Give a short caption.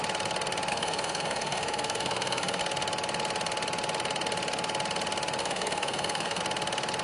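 Super 8 film projector running: a steady, very rapid mechanical clatter over a constant hum.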